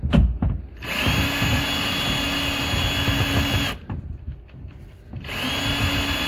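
Cordless drill with a socket adapter backing out hand-loosened bolts from the car's underbody aero shield: a short knock, then two steady runs of the drill's whine, the first about three seconds long, the second starting near the end.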